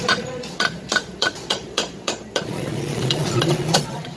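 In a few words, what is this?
metal tapping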